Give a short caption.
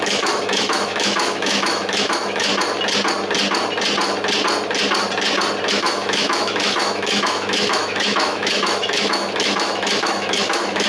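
Motor-driven camphor tablet press running.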